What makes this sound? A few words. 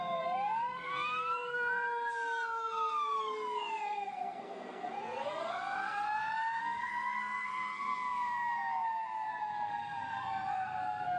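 siren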